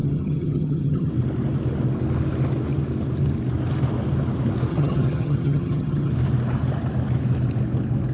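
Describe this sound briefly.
Steady low motor hum of a boat, with water and wind noise on the microphone and a few sharp clicks scattered through it.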